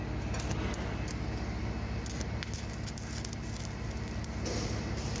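Stick-welding (SMAW) arc crackling and sizzling steadily as the electrode melts a broken rod into a hole burned through thin steel tubing, with sharper pops now and then over a steady low hum.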